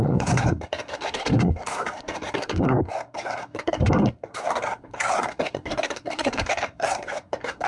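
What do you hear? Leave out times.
Metal spoon stirring and scraping a thick flour-and-white-glue paste around a metal saucepan in quick, irregular strokes.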